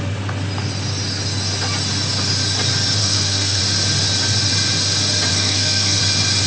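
Water heating in the kettles: a hiss that starts about a second in and grows steadily louder as the water nears the boil.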